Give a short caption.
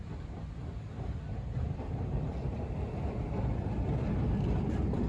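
Vintage electric tram rolling past close by, the rumble of its steel wheels on the rails growing louder as it nears.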